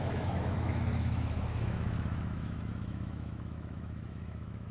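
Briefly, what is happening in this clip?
A pickup truck driving past on the road.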